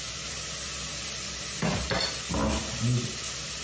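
Broccoli with garlic and onion sizzling steadily as it sautés in a pot on a gas stove. A few sharp knocks of utensils against the pot come in the second half, the loudest just before the end as the pot's glass lid is handled.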